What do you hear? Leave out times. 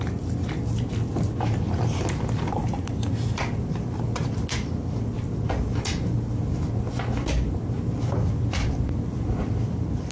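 Pit bull chewing and licking at a red rubber Kong toy stuffed with peanut butter: irregular wet smacks and sharp clicks, some louder than others.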